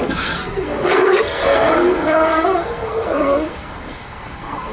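Sea lions calling over one another: overlapping bellows and barks that bend in pitch, with two short hoarse bursts in the first second and a half, growing quieter in the last second or so.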